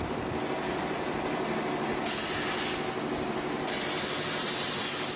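Continuous potato chip and French fry fryer's lifting mechanism running with a steady mechanical drone and hum, joined by two bursts of hiss about two and four seconds in.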